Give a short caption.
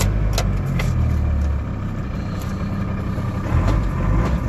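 VW LT35's 2.5-litre five-cylinder diesel engine starting with the immobilizer bypassed.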